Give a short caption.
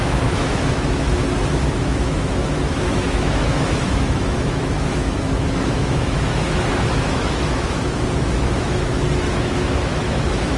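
SR.N6 hovercraft running: a loud, steady roar with a constant hum under it, swelling several times as the craft comes ashore.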